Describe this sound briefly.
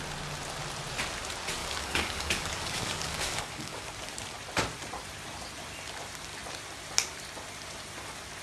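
Steady patter of rain, with a few sharp clicks scattered through it.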